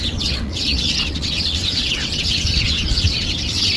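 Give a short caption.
A flock of sparrows and chaffinches chirping, with many short, overlapping chirps throughout.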